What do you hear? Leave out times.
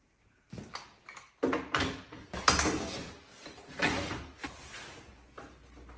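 Aluminium sliding table and fence of a saw bench being slid back and forth by hand: a run of sliding rasps with knocks and clicks of metal parts.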